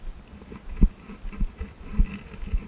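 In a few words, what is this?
footsteps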